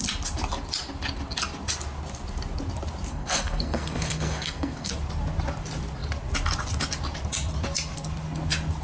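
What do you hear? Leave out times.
Close-up eating sounds: chewing roast poultry with crisp skin, with irregular wet mouth clicks and crunches and a few sharper ticks of chopsticks.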